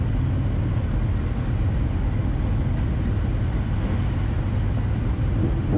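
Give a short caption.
Kawasaki ZX-9R's inline-four engine idling steadily in a dense low rumble, with other motorcycles idling around it.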